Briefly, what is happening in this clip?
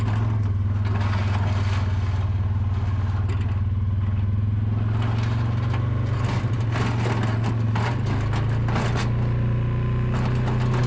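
ATV engine running, just started.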